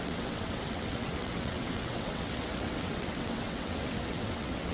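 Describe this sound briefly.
Steady rushing of flowing river water, an even roar with no breaks.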